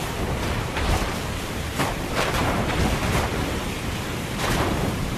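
Thunderstorm: a loud, steady rush of rain and wind, broken by several sharp cracks of thunder.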